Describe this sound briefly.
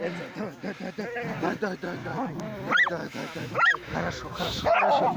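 A dachshund and a red fox fighting at close quarters.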